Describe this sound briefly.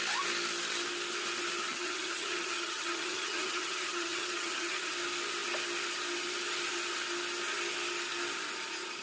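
Cylinder boring machine running steadily with a constant hum and a hiss, reboring a motorcycle cylinder.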